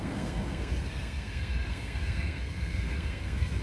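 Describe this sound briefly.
A freight train hauled by two coupled 2ES6 electric locomotives approaches with a rising rumble.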